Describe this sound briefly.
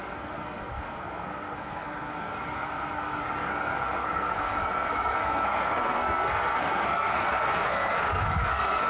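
NMBS electric multiple unit approaching and passing close by. Its sound grows steadily from a faint high whine into a loud rush of wheels on rail.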